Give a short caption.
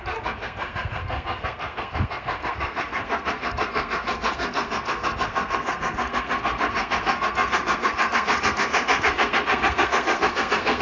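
Exhaust beats of 60163 Tornado, a three-cylinder Peppercorn A1 Pacific steam locomotive, working hard as it approaches. The beat is fast and even, and grows steadily louder from faint to strong.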